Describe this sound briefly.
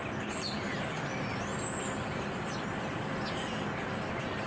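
Outdoor ambience: many small birds chirping and calling over a steady low hum of distant traffic and machinery.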